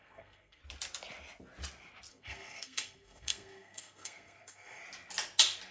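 A string of irregular sharp clicks and taps, about one or two a second, the loudest about five and a half seconds in.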